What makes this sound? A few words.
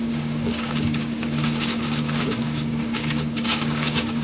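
flatbread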